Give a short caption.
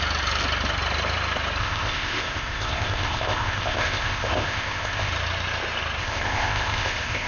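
Land Rover Defender's engine running at low revs as it crawls over a rocky track, with occasional sharp knocks and clatters of rocks under the tyres and chassis.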